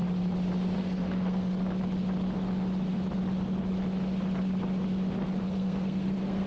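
Yamaha outboard motor running steadily with a boat at speed: one steady engine drone over rushing water and wind buffeting the microphone.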